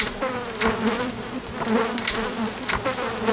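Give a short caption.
A steady, wavering buzz like a swarm of flies or bees, dense with fast crackling clicks.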